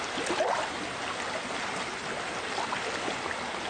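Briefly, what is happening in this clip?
Stream water running steadily.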